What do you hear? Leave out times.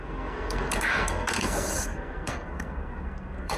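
Metal spoon and chopsticks clinking and scraping against a ceramic bowl of noodle soup.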